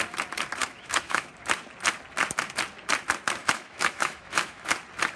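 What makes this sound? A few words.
clapping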